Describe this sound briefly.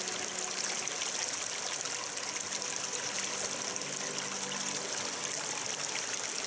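Shallow stream water running and trickling steadily over stones, a continuous even rush. Faint sustained tones sit underneath it.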